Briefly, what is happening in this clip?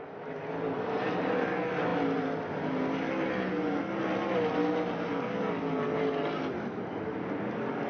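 A field of dirt-track sprint cars racing, their engines at full throttle and rising and falling in pitch as they work around the oval.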